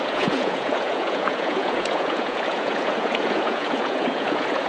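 Shallow mountain trout stream running over a riffle: a steady, even rush of water.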